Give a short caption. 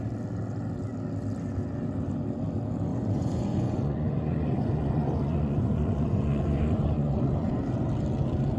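Hydroplane race boat's engine revving up as the boat gets under way.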